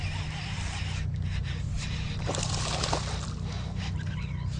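A hooked fish being reeled in close to the boat, with a burst of water splashing about halfway through over a steady low hum.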